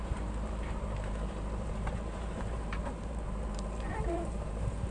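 JCB 3DX backhoe loader's diesel engine running steadily under load as the backhoe bucket digs into soil.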